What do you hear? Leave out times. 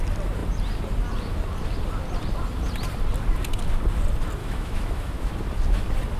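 Outdoor park ambience.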